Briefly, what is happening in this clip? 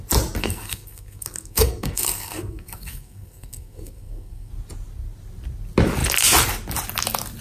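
Hands squishing, stretching and pressing thick glossy slime, making irregular sticky clicks and pops.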